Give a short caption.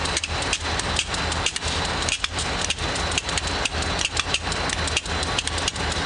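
Diesel-electric freight locomotive idling close by: a steady low engine hum under a dense, irregular clatter, with a faint steady high whine.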